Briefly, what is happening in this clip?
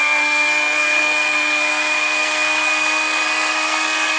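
Blender motor on its liquefy setting, blending kinetic sand.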